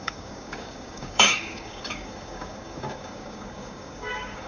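Metal ladle clinking against a bowl and a steel sauce tray while sauce is ladled out: light taps, one sharp loud clink about one and a half seconds in, and a short ringing clink near the end, over a steady background hiss.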